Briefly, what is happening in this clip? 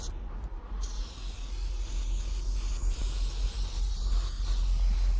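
Aerosol spray-paint can hissing as paint is laid on a brick wall in long strokes.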